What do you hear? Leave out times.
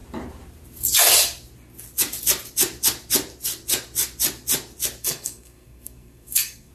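Masking tape being handled.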